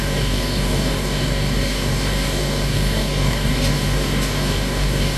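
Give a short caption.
Machinery running with a steady low hum.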